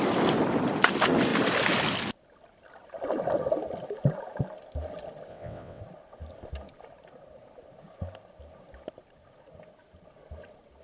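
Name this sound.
sea water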